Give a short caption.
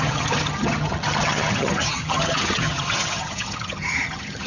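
Pool water splashing and sloshing as a small child swims.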